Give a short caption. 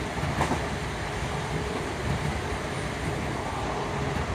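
Class 334 Alstom Juniper electric multiple unit running at speed, heard from inside the carriage: a steady rumble of wheels on the rails.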